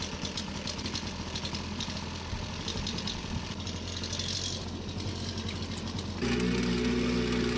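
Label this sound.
outboard motor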